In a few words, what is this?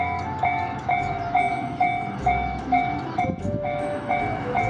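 level crossing bell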